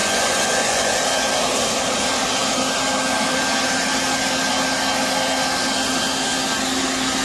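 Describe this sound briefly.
Portland 12-amp corded electric 3-in-1 blower vacuum mulcher running in blower mode: a steady motor whine over rushing air.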